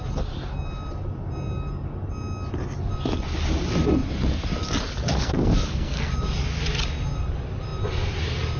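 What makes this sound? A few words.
truck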